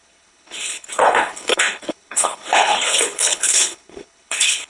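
Peel-off foil seal being pulled from a can of Blue Diamond almonds: crinkly tearing in a series of bursts over about three seconds, then one short rustle near the end.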